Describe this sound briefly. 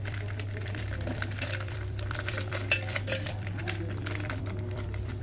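Plastic milk pouch crinkling as it is squeezed and emptied into a steel mixer jar.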